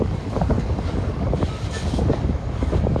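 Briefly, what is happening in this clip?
CSX freight train rolling past at close range: the locomotive, a platform caboose and covered hopper cars, with steel wheels clattering and knocking over the rails throughout. Heavy wind buffets the microphone.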